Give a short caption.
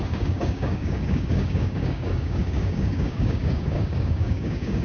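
Loaded coal cars of a freight train rolling past at close range: a steady, heavy low rumble of steel wheels on rail, with the rattle of the cars.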